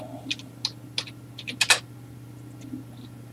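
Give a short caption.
Computer keyboard typing, with irregular, scattered keystrokes and short pauses, over a faint steady hum.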